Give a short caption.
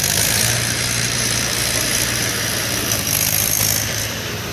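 Tractor diesel engine running steadily.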